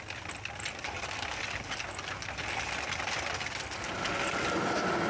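Wooden wheels with iron tyres rolling and rattling over a tarmac road on a replica treadle-driven velocipede, with many small clicks. It grows louder from about four seconds in, where a steady tone joins it.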